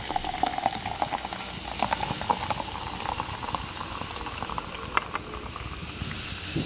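Mountain Dew Violet, a carbonated grape soda, poured from a can into a glass: the stream splashes into the filling glass with crackling fizz. A steady hiss of bubbles builds near the end.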